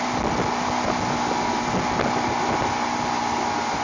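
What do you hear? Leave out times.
Motorboat engine opening up to tow an inflatable ring.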